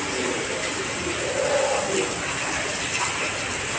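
Tap water running in a thin stream and splashing into a steel pot as fish is washed by hand, a steady splashing with no break.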